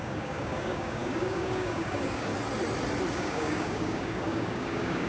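Steady street traffic noise: vehicles driving past on the road, with a continuous rumble and no sudden bangs.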